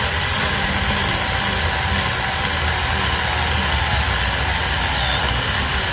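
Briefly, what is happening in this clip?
JPOWTECH 21-volt cordless mini chainsaw running and cutting through a thick branch.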